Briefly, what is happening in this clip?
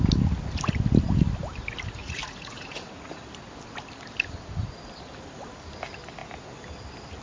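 Water splashing and sloshing in a pan as whole red fish are rubbed and washed by hand.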